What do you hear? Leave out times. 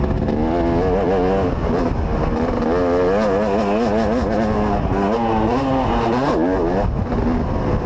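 Motocross bike's engine pulling away hard.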